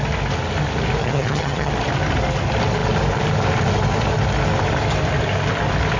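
Chicken pieces deep-frying in a pot of hot oil, sizzling and bubbling steadily; this is the second fry, meant to make the chicken stay crispy.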